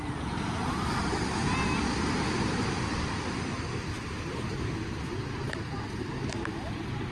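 Outdoor ambience: a steady low rumble of traffic and wind, with faint distant voices. Three sharp clicks come about three quarters of the way through: one alone, then two close together.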